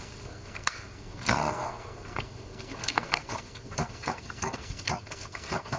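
Handheld desoldering gun working on circuit-board solder pads: a steady low hum under many small clicks and crackles, with a short slurping burst about a second in and the crackling thickening in the second half.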